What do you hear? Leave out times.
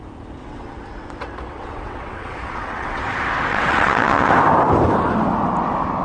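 Diesel locomotive hauling a train of coaches, approaching and growing louder until it passes close by with steady engine noise and rapid clicking of wheels over the rails.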